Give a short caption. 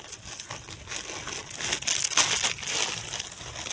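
A clear plastic bag crinkling and rustling in irregular bursts as a puppy pulls it out of a hole and noses at it on dry straw.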